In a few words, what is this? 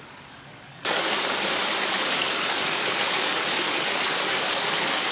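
stream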